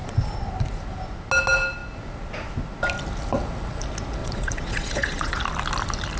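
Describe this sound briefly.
Glass mixing bowl handled with a silicone spatula.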